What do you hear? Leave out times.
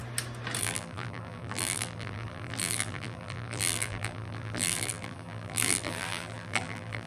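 Hand socket ratchet on an extension clicking in short irregular runs on its back-strokes while loosening a bolt.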